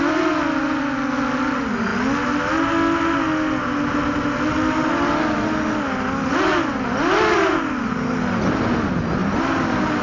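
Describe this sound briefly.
ZMR 250 racing quadcopter's brushless motors and propellers whining steadily through the onboard camera, the pitch swooping up and down with the throttle several times.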